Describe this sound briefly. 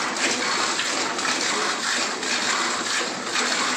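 Hand-milking a desi cow: streams of milk squirting in quick succession into a steel bucket, a continuous frothy hiss made of many small rapid spurts.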